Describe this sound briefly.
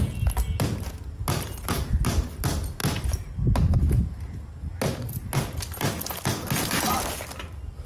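A pipe knocking again and again on the heat-cracked glass screen of an old CRT television.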